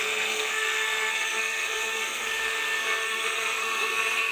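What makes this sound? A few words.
blender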